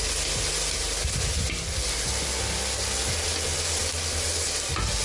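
Chopped onions with ginger and garlic sizzling in hot oil in an aluminium pressure cooker, stirred with a wooden spatula that scrapes and knocks against the pan a few times. They are being sautéed until golden brown.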